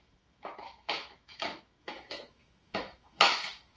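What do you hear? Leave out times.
Plastic packaging crinkling and rustling in irregular bursts as a wrapped item is pulled open and handled.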